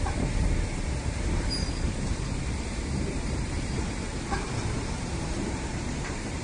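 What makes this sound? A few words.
heavy machinery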